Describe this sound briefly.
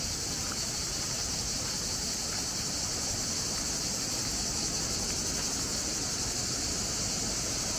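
A chorus of cicadas buzzing steadily and high-pitched without a break, over a low, even rush.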